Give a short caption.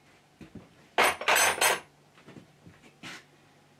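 A 14 mm spanner working a nut on the cast-iron headstock of a lathe.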